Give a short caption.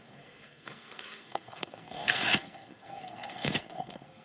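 Light handling noises.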